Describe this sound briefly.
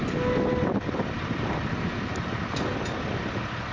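Cat C15 diesel engine of a Freightliner tandem-axle grain truck running steadily while the hydraulic hoist tips the box up.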